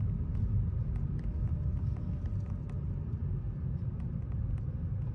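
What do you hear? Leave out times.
Steady low road and engine rumble heard from inside a moving car's cabin.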